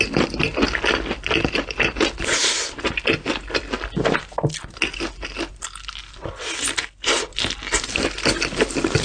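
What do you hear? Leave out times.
Close-miked eating: a person bites and chews burgers, the first a crispy fried chicken burger, with a crunch. The mouth sounds are dense and irregular, with a few short pauses between bites.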